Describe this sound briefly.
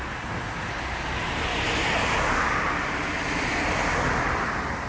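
A road vehicle passing by.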